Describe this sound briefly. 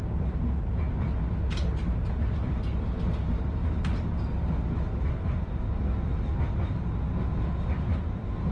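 An LVS-86K tram running along its track, heard from inside the passenger cabin: a steady low rumble of wheels on rails and running gear.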